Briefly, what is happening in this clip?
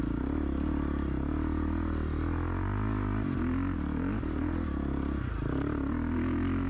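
Enduro motorcycle engine running under way.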